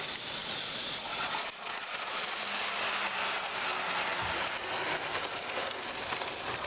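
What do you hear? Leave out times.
O scale model trains running on two-rail track: a steady rolling noise of wheels on rail.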